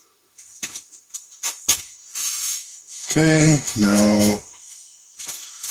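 A few faint clicks and a short rustle from a hand handling the PVC sump pump discharge pipe and its rubber coupling, then a man makes two short wordless vocal sounds, like a hum, past the middle.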